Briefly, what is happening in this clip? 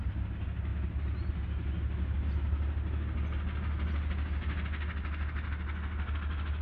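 Steam locomotives R707, A66 and N453 working hard, hauling a train uphill toward the listener: a steady, heavy exhaust over a constant deep rumble.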